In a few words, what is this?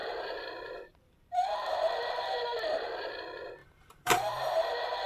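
sound clip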